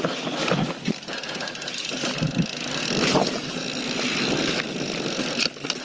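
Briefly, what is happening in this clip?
YT Jeffsy full-suspension mountain bike ridden fast down a dirt forest trail: tyres rolling and scrubbing over dirt and leaves, with the bike rattling and clicking over roots and bumps.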